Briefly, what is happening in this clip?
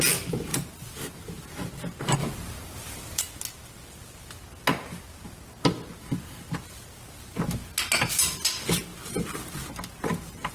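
Irregular metallic clicks and clinks of a ratchet on a long socket extension loosening the 16 mm upper shock-mount bolts, with scattered taps and knocks of metal tools and parts.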